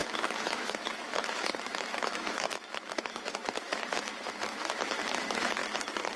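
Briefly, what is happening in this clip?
Steady rain, with a dense run of sharp drop taps on a surface close by.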